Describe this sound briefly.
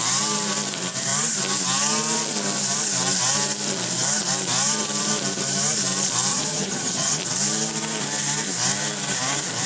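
Stihl FS 120 brush cutter's small two-stroke engine running under load while cutting tall cogon grass.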